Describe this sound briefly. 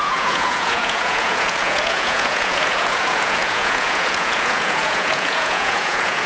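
Theatre audience applauding steadily after a stand-up comedian's punchline.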